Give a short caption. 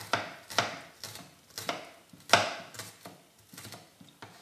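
Kitchen knife slicing shallots and garlic on a wooden cutting board.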